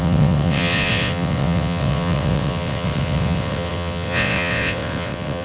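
Mariazellerbahn narrow-gauge train running with a steady low rumble. Its wheels give two brief high squeals, about half a second in and again about four seconds in.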